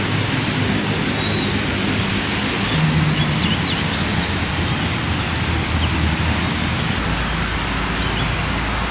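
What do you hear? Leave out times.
Steady, even outdoor hiss of nature ambience, with a few faint, short, high bird chirps scattered through it.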